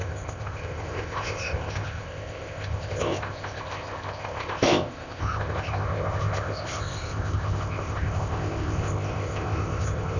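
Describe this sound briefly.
Diesel dump truck engine running steadily as the hydraulic hoist tips the loaded bed up to dump soil.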